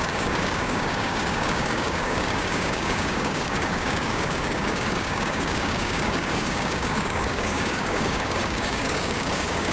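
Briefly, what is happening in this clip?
Steady rush of wind and running noise from a moving passenger train, heard from its open doorway.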